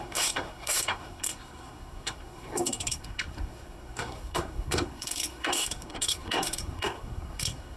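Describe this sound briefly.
Hand ratchet wrench clicking as it is swung back and forth on a brake caliper bracket bolt.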